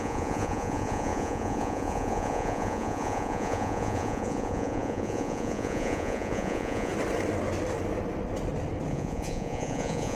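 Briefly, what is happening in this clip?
Running sound aboard a TWR Rinkai Line 70-000 series electric train fitted with Mitsubishi GTO-VVVF traction equipment: a steady, loud rumble of wheels and running gear on the track.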